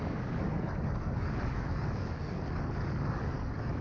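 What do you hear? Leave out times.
Heavy wind rush over the microphone of a Honda CB1000R at riding speed.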